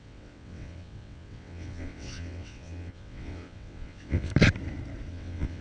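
Wind buffeting the microphone with light handling clicks, and one loud sharp knock about four seconds in.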